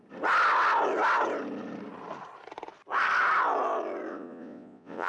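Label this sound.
big cat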